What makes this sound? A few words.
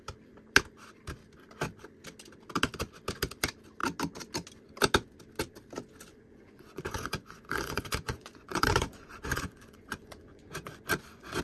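carving knife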